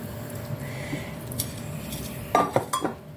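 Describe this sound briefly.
A stainless steel saucepan pouring chocolate glaze over a cake in a glass dish, against a low steady hum.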